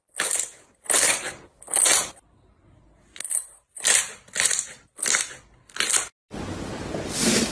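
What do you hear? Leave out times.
Hands working slime.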